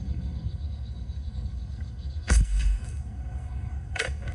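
One sharp shot from a .177 Umarex Heckler & Koch MP7 break-barrel air rifle about two and a half seconds in, with a short rattling tail, followed by a lighter click near the end.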